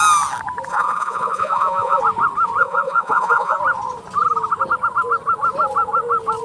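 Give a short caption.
Zebra doves (perkutut) calling: long runs of rapid rattling notes over short, repeated lower coos, the 'kerot' and rolling 'bekur putar' calls.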